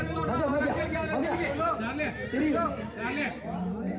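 Several people's voices talking and calling out over one another.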